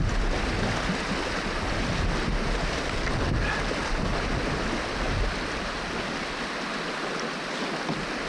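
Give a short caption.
Shallow river rapids rushing around a plastic kayak.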